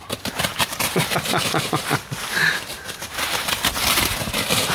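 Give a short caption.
A dog galloping through dry fallen leaves, its paws rustling and thudding in a fast rhythm.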